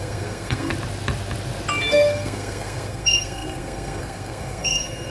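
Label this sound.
pot lid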